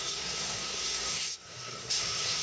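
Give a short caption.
Baldor bench buffer motor running with a steady whine while a knife is pressed against its spinning buffing wheel, giving a loud rushing rub. The rubbing breaks off briefly several times as the blade is lifted and put back to the wheel.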